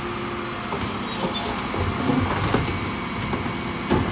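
Terberg OmnIDEL electric bin lifters on a Dennis Elite 6 refuse lorry lifting and tipping two wheelie bins into the hopper, over the lorry's steady running hum. A knock about three and a half seconds in as the bins tip.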